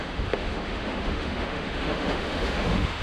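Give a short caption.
Wind buffeting the microphone over small sea waves washing against the boulders of a rocky seawall.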